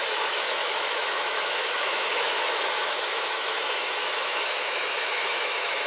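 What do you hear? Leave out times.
Homemade jet engine running steadily and loud, with a high whine over a dense rushing noise. The whine wavers a little in pitch.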